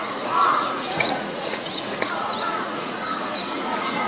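Many birds chirping and calling at once: a dense chatter of short high chirps with repeated short arched calls lower in pitch among them.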